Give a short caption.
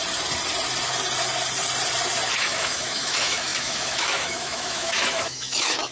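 Coal forge fire with a steady rush and low hum.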